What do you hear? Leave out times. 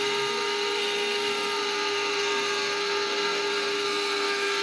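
Electric meat grinder motor running with a steady whine while grinding fermented fireweed (ivan-chai) leaves.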